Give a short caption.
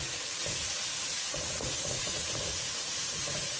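Semolina and chopped dried figs frying in ghee in a wok with a steady sizzle.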